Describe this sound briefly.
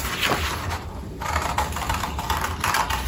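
Scissors cutting red construction paper: a string of faint, irregular snips as an oval is cut out.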